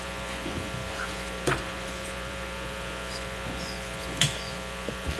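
Steady electrical mains hum in the sound system, with two faint knocks, one under two seconds in and another past four seconds in.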